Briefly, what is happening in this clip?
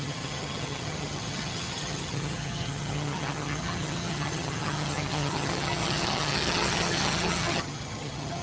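Busy city street traffic: motorcycles and motorcycle-sidecar tricycles running past along with cars, a steady mix of small engines.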